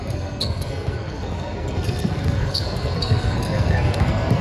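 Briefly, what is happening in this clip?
Basketball game on a hardwood gym floor: the ball bouncing amid general voices and chatter in a large hall.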